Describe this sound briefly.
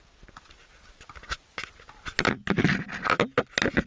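Handling noise from a small camera being picked up by hand and set down on a steel wheel rim.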